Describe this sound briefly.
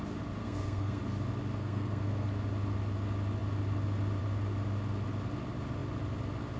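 Steady low mechanical hum of a running motor, unchanging throughout.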